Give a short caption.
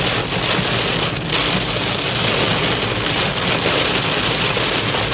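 Heavy rain falling on a car's roof and windscreen, heard from inside the car as a dense, steady hiss.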